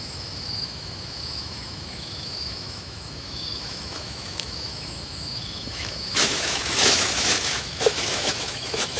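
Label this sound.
insects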